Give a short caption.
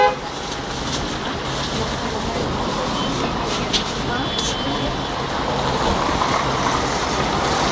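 Vehicle horn sounding over steady street traffic.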